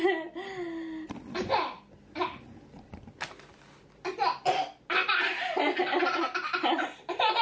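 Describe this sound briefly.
A toddler laughing hard in repeated bursts of belly laughter.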